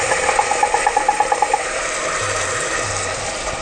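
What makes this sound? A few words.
frying food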